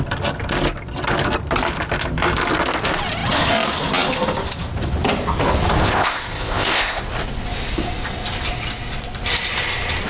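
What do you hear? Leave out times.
A bunch of keys jangling and clicking at a doorknob lock: a long run of small metallic clicks and rattles over a low steady rumble.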